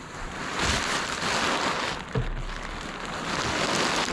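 A2 spinnaker's wet sailcloth in its sock rustling and scraping as it is pushed up and out through a deck hatch, swelling twice, with a couple of dull thumps.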